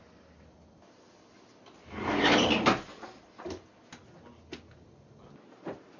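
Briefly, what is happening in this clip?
Knocks and bumps of someone clambering in through an open window.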